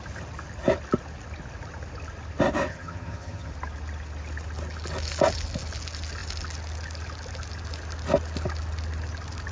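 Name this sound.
knife chopping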